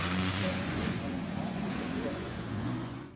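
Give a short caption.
Dirt bike engines revving hard, their pitch rising and falling as the throttle opens and closes.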